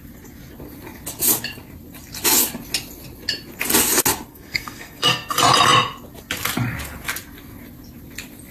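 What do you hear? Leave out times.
A man slurping noodles from a bowl held to his mouth.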